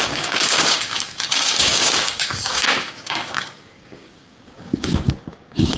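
Crinkling of a diamond painting canvas and its thick protective cover sheet as they are handled and smoothed flat by hand. The crinkling fades out about three and a half seconds in, followed by a few soft knocks near the end.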